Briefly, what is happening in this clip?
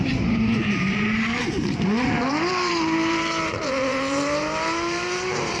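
Drift cars sliding through a hairpin one after another, engines revving up and down with long tyre squeal.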